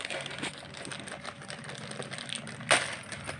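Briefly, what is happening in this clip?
Plastic courier mailer bag crinkling as it is handled and torn open by hand.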